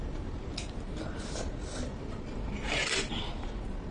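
Close-up eating sounds from a person chewing momo dumplings: faint wet clicks and soft mouth noises, with one short, loud, sharp mouth or handling sound about three seconds in.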